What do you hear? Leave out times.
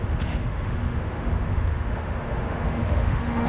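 Car driving past on the road beside the walkway.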